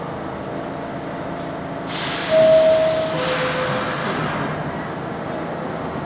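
New York City subway trains at a station: a steady rumble as a 6 train pulls away. About one and a half seconds in, a sudden loud hiss of air runs for a couple of seconds, with two held tones, the second lower, sounding over its start.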